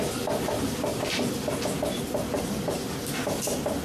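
Dry-erase marker tapping and scratching on a whiteboard as letters are written: a quick run of short strokes, about five a second, with a couple of sharper, higher scratches.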